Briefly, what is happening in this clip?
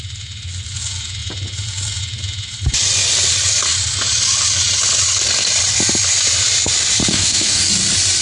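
Battery-powered Thomas & Friends toy engines straining against each other on plastic track, their motors and gearing clicking rapidly as the wheels slip.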